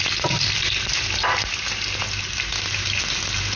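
Breadcrumb-coated chicken breast cutlets sizzling and crackling in hot olive oil in a frying pan, with a couple of louder clicks about half a second and a second in.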